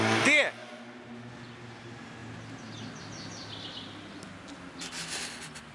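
A man shouts over the steady low drone of a low-flying aircraft passing overhead. The loud part cuts off suddenly about half a second in, leaving a fainter drone and outdoor background noise.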